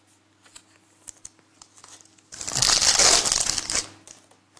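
Foil trading-card pack wrapper crinkling for about a second and a half, after a few faint clicks of cards being handled.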